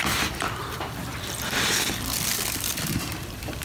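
A bite taken out of a burger and quiet chewing, with a few sharp crinkles near the start and faint crackling after.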